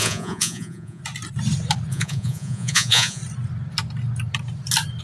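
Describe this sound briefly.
Plastic laptop parts being handled by hand: scattered clicks and taps as the WiFi antenna lead is unplugged and the base is lifted and set down.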